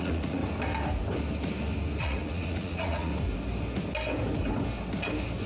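Chicken and vegetables sizzling in a wok while a metal spatula stirs and scrapes them, with several sharp clinks of the spatula against the pan.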